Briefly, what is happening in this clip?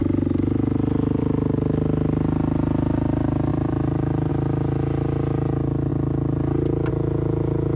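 ATV (quad) engine starting: a few clicks.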